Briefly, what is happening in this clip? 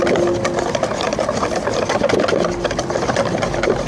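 Wire whisk beating beer batter in a stainless steel mixing bowl: rapid, continuous clicking of the wires against the metal.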